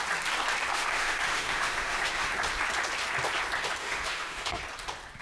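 Audience applauding, a dense patter of many hands clapping that thins out near the end, with one louder sharp hit close by shortly before it stops.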